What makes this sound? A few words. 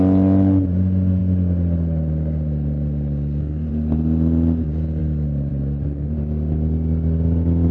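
motorcycle engine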